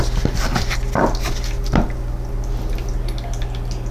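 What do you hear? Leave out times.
Tarot cards being handled on a table.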